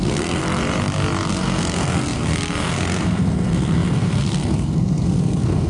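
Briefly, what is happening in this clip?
A line of big touring motorcycles riding slowly past one after another, their engines making a steady low rumble.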